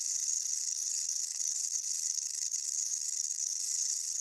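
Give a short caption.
Rattlesnake shaking its tail rattle: a continuous high-pitched buzz that holds steady without a break.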